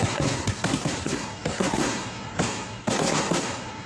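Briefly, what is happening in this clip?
Aerial fireworks bursting in a rapid barrage, many sharp bangs over dense crackling.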